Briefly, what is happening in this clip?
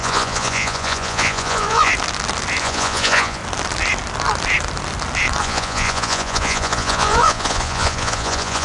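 Canada geese calling.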